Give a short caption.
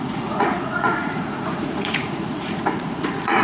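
Tomato sauce simmering in a skillet with a faint, steady sizzle, broken by light knocks and scrapes of a spatula and utensils on the pan and a glass dish as crumbled soy meat is tipped in and stirred.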